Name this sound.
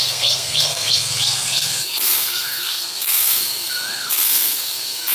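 splashing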